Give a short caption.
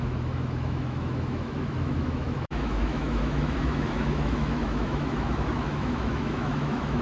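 Car engines running at low revs under a steady background of voices and traffic noise.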